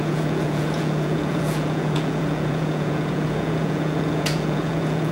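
Steady mechanical hum with a faint high whine, as from a running kitchen appliance or fan. A few light clicks, the clearest about four and a half seconds in.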